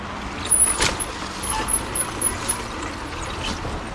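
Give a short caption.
Trail motorbike engine running at low speed while the bike picks its way over rough ground.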